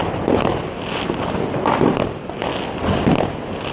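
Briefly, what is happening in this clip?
Fireworks and firecrackers going off across a city.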